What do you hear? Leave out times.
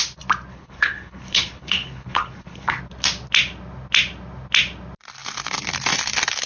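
Hands squishing and kneading slime in a series of short clips, giving wet crackling and clicking.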